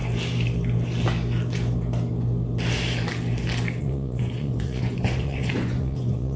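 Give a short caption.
A man biting into and chewing a cheeseburger up close: soft, wet, irregular mouth sounds over a steady low hum.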